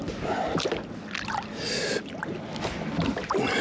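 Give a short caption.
Kayak paddle dipping and splashing in the water, stroke after stroke, with a few sharp knocks mixed in.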